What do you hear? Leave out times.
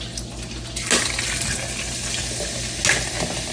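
Sprite poured from a can into a glass blender jar over ice, the soda fizzing as the jar fills, with a dozen or so sharp clicks and knocks of can and glass along the way.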